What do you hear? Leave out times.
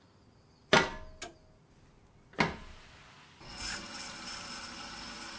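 Bacon and eggs sizzling in a frying pan: a sharp click and a knock.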